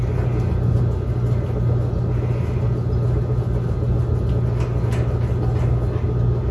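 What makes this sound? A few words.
screwdriver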